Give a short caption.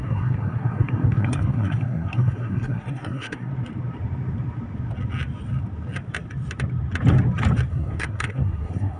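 A motor vehicle's engine running with a steady low rumble.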